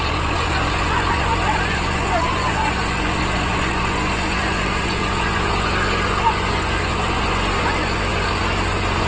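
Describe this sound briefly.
Swaraj tractor's diesel engine running steadily at low speed while pulling a train of loaded trolleys.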